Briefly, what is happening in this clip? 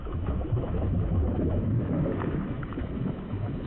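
Water lapping against a plastic kayak hull under a low steady rumble.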